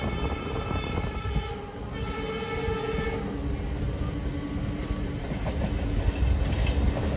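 Train horn of the hauling WDP4B diesel locomotive sounding from the moving train, a steady chord broken briefly about one and a half seconds in and ending about three seconds in. Under it the train's wheels rumble and clatter on the track, with a sharp click near the end.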